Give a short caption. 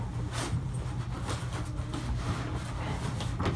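Styrofoam end caps and the cardboard box rubbing and scraping as a large flat-screen TV is worked out of its packaging. Scattered knocks are heard.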